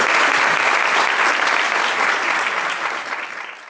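Audience applauding, the clapping fading out near the end and giving way to silence.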